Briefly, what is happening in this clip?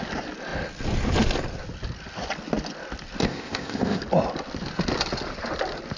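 Mountain bike descending a rocky dirt singletrack: tyres rumbling over dirt and roots.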